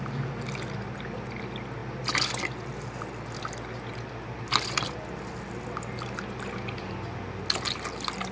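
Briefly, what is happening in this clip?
Water being measured out and poured cup by cup: a plastic jug fills a small measuring cup, which is tipped into a cooker's inner pot of beef and tomato.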